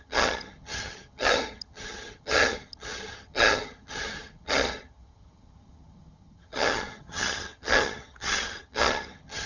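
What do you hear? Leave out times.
A person breathing deep and fast.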